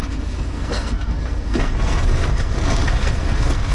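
Motorhome driving, heard from inside the cab: a steady low engine and road rumble with scattered rattles and knocks, growing a little louder about two seconds in.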